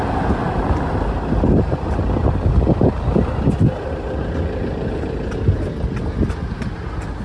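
Road traffic: a car passing close by at the start and fading away, leaving a low rumble of traffic. A few short low thumps come between about one and a half and three and a half seconds in.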